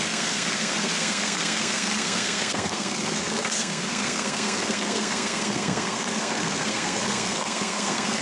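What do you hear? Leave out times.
A machine running steadily: a continuous hum under an even rushing hiss.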